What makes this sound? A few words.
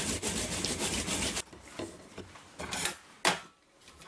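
deep-frying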